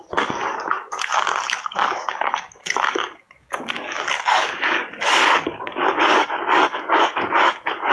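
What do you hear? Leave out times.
Close-up crunching and chewing of frozen passionfruit block ice coated in matcha powder.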